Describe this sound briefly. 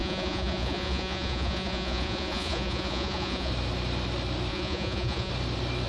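Heavy diesel truck engine idling steadily, a constant low hum.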